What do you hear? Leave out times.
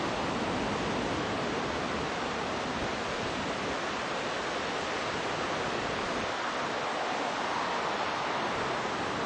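Flowing river water rushing steadily, an even hiss with no distinct bird calls over it.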